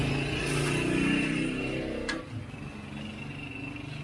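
A motor vehicle's engine rumble fading away over the first two seconds or so, with a single sharp click about two seconds in, leaving a faint steady hum.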